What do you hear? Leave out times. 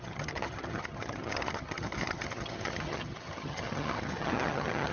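Bicycle rolling over a wooden plank deck, heard from a handlebar-mounted camera: a dense, continuous rattling and ticking of the bike and mount, with wind on the microphone.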